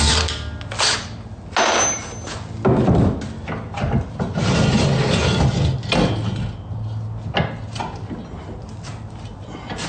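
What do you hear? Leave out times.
Makita 18V cordless drill boring through hard high-carbon steel bed-frame angle iron clamped in a vise.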